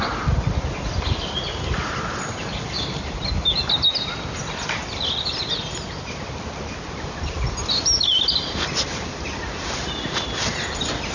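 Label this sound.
crow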